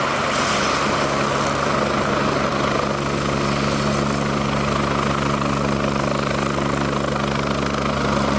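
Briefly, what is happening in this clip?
Agusta A109E Power twin-turbine helicopter running close by as it sets down and moves off on its wheels.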